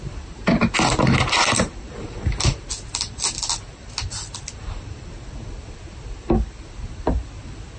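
Foil-wrapped Pokémon booster packs crinkling and sliding as they are handled and set down on a table, in several short bursts, the loudest about a second in. Two soft knocks follow near the end.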